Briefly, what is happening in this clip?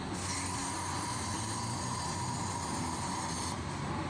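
Robotic plasma torch cutting steel pipe.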